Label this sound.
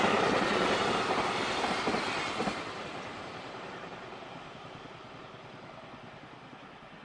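freight train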